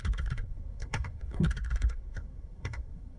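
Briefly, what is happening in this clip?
Typing on a computer keyboard: bursts of quick keystrokes broken by short pauses and single key presses.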